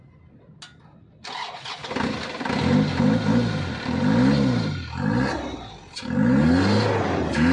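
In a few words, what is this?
diesel engine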